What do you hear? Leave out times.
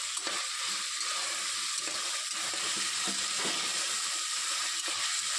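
Chopped tomatoes, onions and green chillies sizzling in hot oil in an aluminium pressure cooker.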